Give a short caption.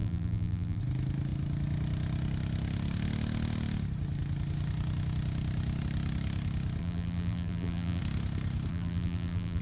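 ATV engine idling close by with a steady, rapid low pulsing.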